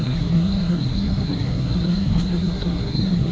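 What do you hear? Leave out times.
Steady machine hum: a low drone with a constant high whine above it, broken only by a few faint clicks.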